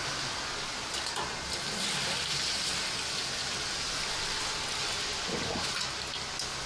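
Boiled ramen noodles draining in a mesh strainer, the water pattering down like rain, with a couple of sharp metal clinks over a steady low hum.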